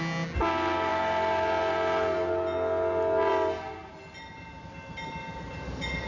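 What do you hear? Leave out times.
Diesel locomotive air horns sounding long chords.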